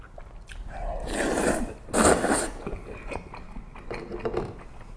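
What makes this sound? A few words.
eating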